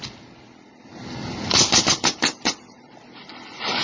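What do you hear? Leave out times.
Pneumatic roofing nailer driving nails through asphalt shingles: sharp shots fired in quick volleys of up to about six, with single shots in between. Softer scraping swells rise in the pauses between volleys.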